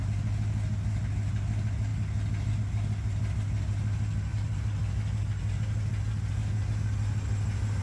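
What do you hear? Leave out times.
Chevrolet small-block V8 in a 1987 Chevrolet K10 idling steadily, running on new head gaskets that replace a blown one.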